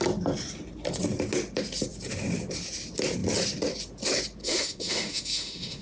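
Small kitchen handling sounds: a wooden spoon knocking in a mug a few times, then the lid of a glass instant-coffee jar being twisted shut, a run of short scratchy scrapes and clicks.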